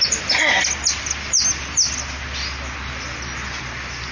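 Caged jilguero (finch) singing a quick burst of sharp, high chirps and short downward-sweeping notes during the first two seconds, then falling quiet under a low steady rumble.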